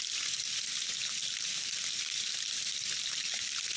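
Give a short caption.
Rain falling into a puddle: a steady, dense patter of small drop splashes with a high hiss, and now and then a louder drop standing out.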